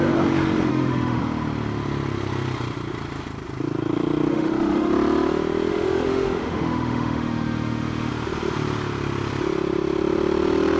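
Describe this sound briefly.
Husqvarna SMR 510 single-cylinder motorcycle engine under way, its revs climbing and dropping again and again as it accelerates between bends and backs off into them.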